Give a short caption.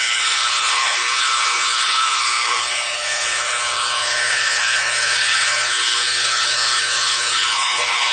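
Electric hair clippers running with a steady buzz while cutting hair.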